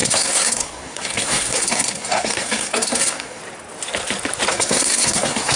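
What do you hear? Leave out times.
Mountain bike rattling as it jolts over stone steps: bursts of metallic clinking and clattering from the chain and components, in three spells with short lulls between.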